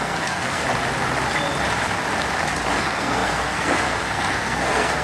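Steady rain falling on floodwater, an even hiss without a break.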